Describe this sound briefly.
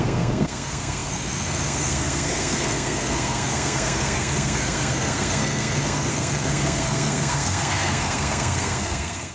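1949 Oldsmobile Rocket 88's V8 engine running steadily as the car is driven.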